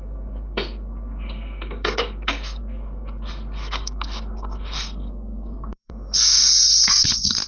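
A few soft handling clicks over a low hum, then a MIG welding arc crackling on steel in two short bursts of about a second each, the second starting near the end.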